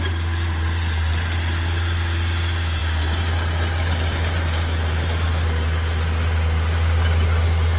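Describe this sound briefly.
Small crawler bulldozer's diesel engine running under load as it pushes dirt, a steady low drone.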